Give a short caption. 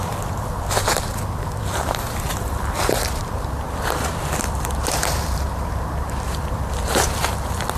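Footsteps through dry forest leaf litter.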